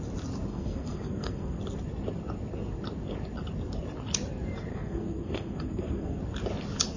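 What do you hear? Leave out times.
A person eating rice and chicken curry by hand, with close-miked chewing and many short, sharp wet mouth clicks at irregular intervals.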